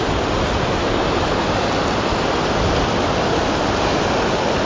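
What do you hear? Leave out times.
Steady beach ambience: the even hiss of distant surf and a light breeze, unchanging throughout.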